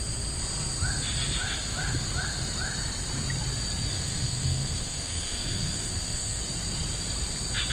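Steady outdoor ambience of insects buzzing in a continuous high drone over a low rumble. About half a second in, an animal, most likely a bird, gives five short rising notes in quick succession, and a brief rapid stuttering call comes near the end.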